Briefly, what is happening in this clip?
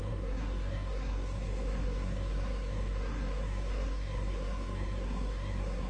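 Steady low machine hum with a constant mid-pitched tone over it, unchanging in level and pitch.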